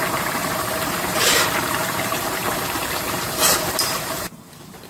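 Pot of fish and cabbage curry boiling on the hob with a steady bubbling, while a metal spoon stirs it and knocks against the metal pot a few times. The sound drops away suddenly about four and a half seconds in.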